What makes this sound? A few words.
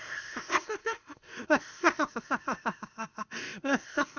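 laughter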